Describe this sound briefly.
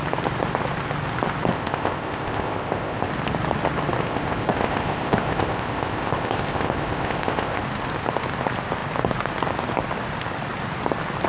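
Rain falling: a steady hiss with many irregular sharp drops striking close surfaces.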